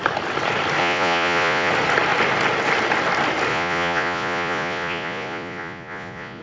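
Audience applause that breaks out about a third of half a second in, holds steady, and tapers off near the end.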